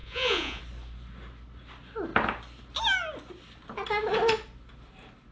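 A young girl's voice making three short meow-like cries, the first two sliding down in pitch. A light knock comes between them, about halfway through.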